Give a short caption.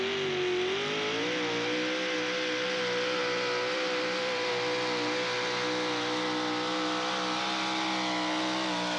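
Modified four-wheel-drive pulling truck's engine at full throttle under load as it drags the weight sled.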